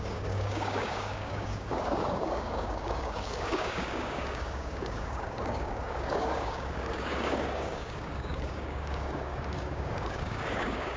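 Sea waves breaking and washing onto the shore, in repeated surges every couple of seconds.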